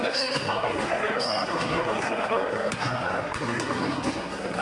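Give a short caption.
A basketball bouncing repeatedly on a gym court as players dribble in a game, with players' indistinct voices echoing around the large hall.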